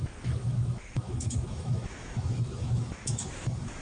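Two faint computer mouse-button clicks, each a quick double tick, about one and a half seconds in and again a little after three seconds, over a faint low rumble.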